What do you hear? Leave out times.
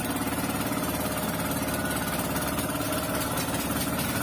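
Outrigger fishing boat's inboard engine running steadily, heard up close beside its flywheel, with an even, rapid chugging.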